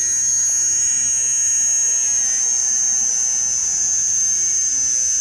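Battery-powered lipstick-shaped facial hair remover with a rotating cutting head, running with a steady high-pitched whine as it is moved over the upper lip.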